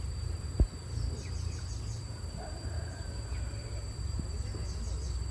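Insects calling: a steady high-pitched drone, with short runs of rapid chirps every few seconds. Underneath is a low rumble, and a single click comes about half a second in.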